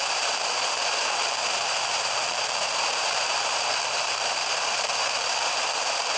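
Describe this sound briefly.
Steady static hiss from a Sangean portable radio's speaker, with no program audio: dead air on the tuned station.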